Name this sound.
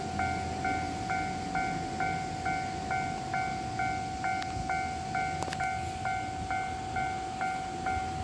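level crossing bell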